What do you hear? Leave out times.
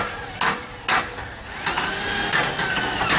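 Handheld power drill run in two short bursts against a steel floor channel, its motor whine rising and falling each time.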